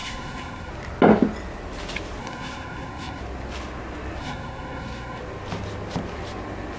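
A single sharp knock about a second in, then a dough scraper cutting through crumbly scone dough of flour, butter and milk in a bowl, with faint soft scrapes and ticks.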